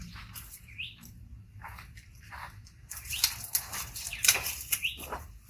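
Plastic wrapping crinkling and tearing as a small packet is unwrapped by hand, getting louder and busier about halfway through. Two short rising squeaks cut through it, one a little over half a second in and one near the end.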